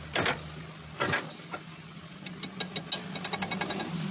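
Metal knocking and clinking as a part is handled against a rotavator gearbox housing clamped in a lathe chuck: two heavier knocks in the first second and a half, then a quick run of small sharp clicks. A steady electric hum runs underneath.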